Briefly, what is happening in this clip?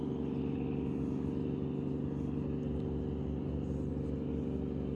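An engine running steadily.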